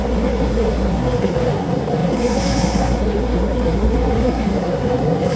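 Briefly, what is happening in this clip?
Three short breaths or sniffs through the nose.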